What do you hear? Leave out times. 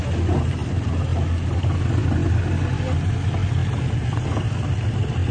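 A vehicle engine running steadily with a low drone while on the move.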